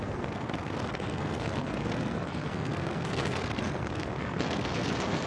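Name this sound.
wind noise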